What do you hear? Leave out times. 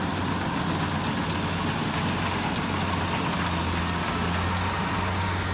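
Kubota rice combine harvester's diesel engine running steadily as it cuts rice, a loud, constant low drone.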